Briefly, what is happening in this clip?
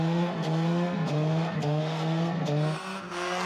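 Nissan Hardbody's KA24E four-cylinder engine held near the rev limiter at a steady high pitch, stuttering rapidly as it bounces off the limiter, while the tires spin and squeal in donuts.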